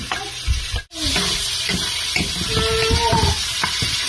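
A few knocks of a wooden spatula, then about a second in a steady sizzle of sliced pork frying in hot oil in a pan, stirred, with scattered clicks and scrapes.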